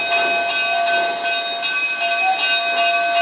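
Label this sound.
steam locomotive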